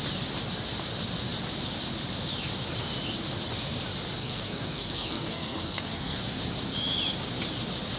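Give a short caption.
Rainforest insect chorus: a steady, high-pitched drone of calling insects, with scattered short chirps over it.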